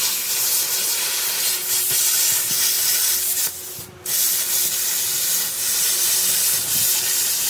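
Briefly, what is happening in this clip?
Plasma cutter cutting steel plate: a steady hissing rush of the arc and air.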